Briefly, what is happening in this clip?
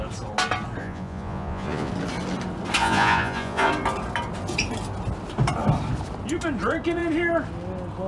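Metal knocks and clinks as a truck's rear bench seat is worked out through the cab's rear door.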